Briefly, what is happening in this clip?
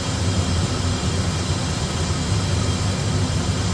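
Steady rumble of Airbus A320 cockpit noise, engines and airflow during a descent, as played by a flight simulator's sound system, with a few faint steady tones above it.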